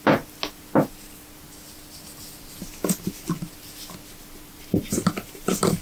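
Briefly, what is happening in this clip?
Small metal clicks, taps and scraping as a screwdriver drives screws into the metal mounting plate of a brass monocular body and the parts are handled.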